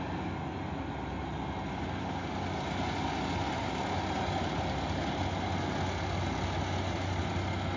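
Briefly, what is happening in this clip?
Kubota tracked combine harvester's diesel engine and machinery running steadily while cutting rice.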